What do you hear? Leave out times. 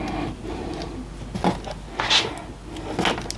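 Rustling, scraping and sharp clicks of wire ends being handled and twisted together by hand.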